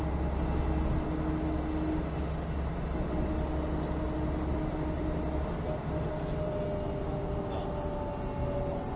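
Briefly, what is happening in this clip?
Mercedes-Benz O405N1 city bus heard from inside its passenger cabin while standing still, the engine running with a low rumble and thin whining tones that slowly rise and fall.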